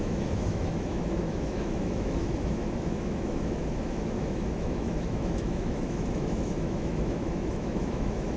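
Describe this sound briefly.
Rio de Janeiro metro train running between stations, a steady low-pitched running noise of wheels on rail and traction motors heard from inside the passenger car.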